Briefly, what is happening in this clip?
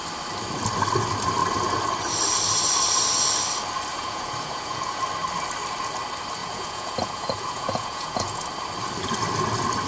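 A scuba diver breathing underwater through a regulator.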